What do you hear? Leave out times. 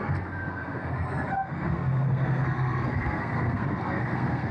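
Loaded heavy dump truck's diesel engine working as the truck pulls away through soft mud.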